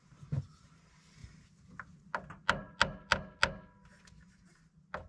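Ball-peen hammer tapping on the fuel injection pump of a 7.3 IDI diesel engine: five quick light strikes about halfway through, each with a short metallic ring, after a duller knock near the start.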